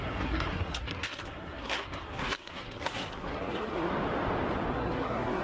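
Wind buffeting the microphone: a loud, steady rush, with a few sharp crackles in the first half.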